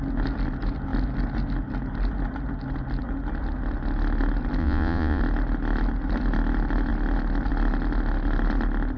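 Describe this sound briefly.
ATV engine running steadily under way along a dirt trail.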